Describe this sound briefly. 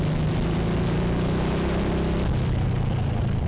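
Kart engine running hard over a lap, heard loud and close from on board. Its pitch climbs along each straight and drops back for the corners, several times over.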